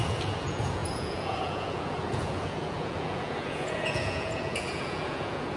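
Indoor volleyball rally: the ball is struck several times with sharp slaps, and sneakers squeak briefly on the wooden court, all echoing in the gym over a steady background noise.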